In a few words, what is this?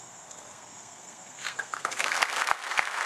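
applause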